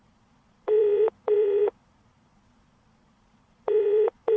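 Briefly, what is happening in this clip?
Telephone ringing tone in the caller's earpiece, the British double-ring 'brr-brr' cadence.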